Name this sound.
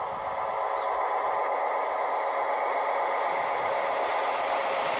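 train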